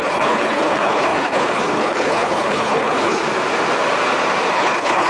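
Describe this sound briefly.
Diesel train passing slowly and close by, its engines and wheels making a steady running noise throughout.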